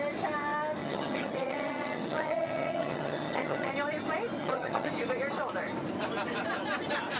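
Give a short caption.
High-pitched voices of several women talking and calling out over the steady drone of an airliner cabin.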